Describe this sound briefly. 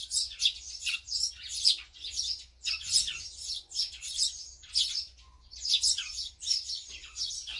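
Small songbirds at a feeder chirping continuously, many short, high chirps overlapping one another in quick succession.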